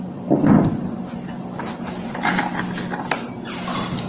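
Kitchen items being handled on a table: one sharp knock, like a bottle or spoon set down, about two-thirds of a second in, then a few faint clicks, over a faint steady low hum.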